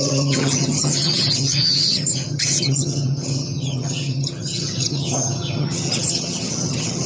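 Blue-crowned hanging parrot (serindit) giving short, sharp, high-pitched squeaky calls, a few in the first three seconds and again near the end, over a steady low hum.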